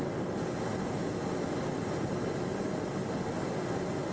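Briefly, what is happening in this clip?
Steady cabin noise of an Eclipse 500 very light jet in flight, heard from inside the cockpit: the even hum of its twin Pratt & Whitney PW610F turbofans blended with airflow rush, with a faint steady tone running through it.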